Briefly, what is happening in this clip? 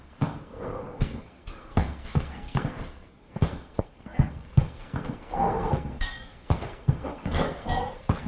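Soft, irregular taps and knocks of sneakers on a wooden floor and a metal chair shifting as a seated exerciser alternates leg extensions and knee raises.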